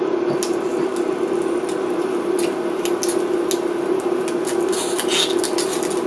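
Scattered small crackles and ticks where a circuit board's transformer pins sit in the molten solder of a lead-free solder pot while the board is worked loose. The crackles grow denser in the second half, over a steady low hum.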